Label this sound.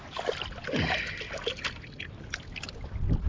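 wind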